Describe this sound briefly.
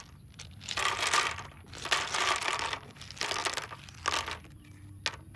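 Snail shells clattering and clinking against each other, the plastic basket and the metal pan as handfuls of snails are tipped into the water-filled pan, in repeated bursts of clicks.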